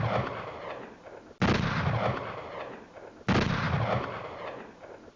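Four loud booming impact hits in an intro sequence, evenly spaced about two seconds apart, each struck suddenly and then fading away.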